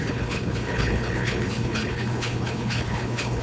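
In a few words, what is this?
ticking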